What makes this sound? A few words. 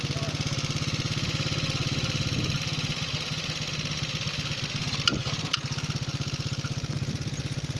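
motorcycle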